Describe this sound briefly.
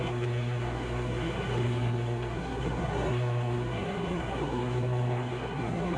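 Scag Cheetah 52 zero-turn riding mower's engine running steadily at mowing speed while it cuts grass.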